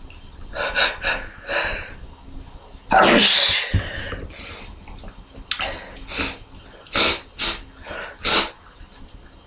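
Repeated sneezing. A few quick breaths lead up to one long, loud sneeze about two and a half seconds in, followed by a string of shorter, sharp sneezes, three of them loud near the end.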